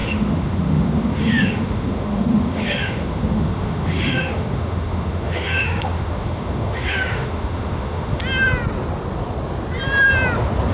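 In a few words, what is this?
cat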